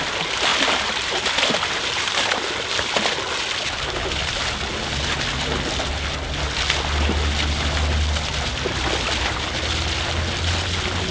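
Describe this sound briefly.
Garden fountain running: a steady splashing hiss of water falling into its basin.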